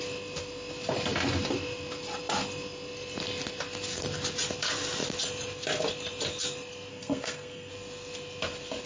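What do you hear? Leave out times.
Scattered small clicks, taps and scrapes of a kitchen knife peeling and cutting squash over a plastic bowl, over a steady electrical hum.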